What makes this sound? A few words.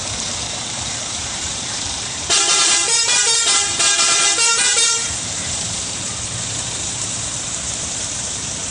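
truck horn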